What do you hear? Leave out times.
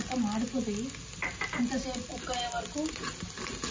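Sliced onions, green chillies and whole spices sizzling in hot oil in a metal pot, stirred with a steel ladle that scrapes and clicks against the pot.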